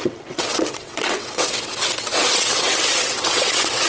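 Handling of a gift box, with a few sharp knocks in the first second and a half, then tissue paper rustling and crinkling as it is pulled out of the box.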